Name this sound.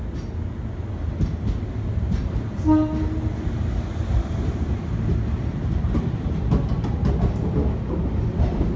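train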